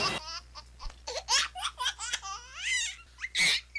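Women laughing in short, high-pitched bursts, with one louder burst about three and a half seconds in.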